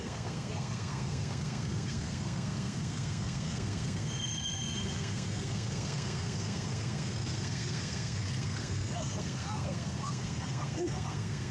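Steady low outdoor rumble, with a brief high whistle-like tone about four and a half seconds in and a few faint calls near the end.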